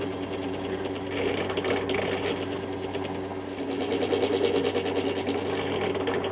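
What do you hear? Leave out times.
Benchtop drill press running steadily while a brad point bit drills a hole through a wooden block; the cutting noise rises in several stretches as the bit is fed into the wood.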